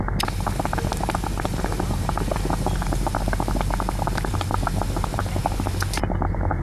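Water boiling in a steel wok, steaming a bowl of egg: a dense, fast crackle of popping bubbles over a steady low hum.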